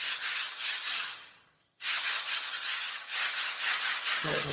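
A hand rubbing and scraping a poorly mixed sand-and-cement plaster ceiling, a loud gritty scratching in quick repeated strokes as the render crumbles away under the hand: a sign of plaster short on cement. It stops for a moment about one and a half seconds in, then starts again at once.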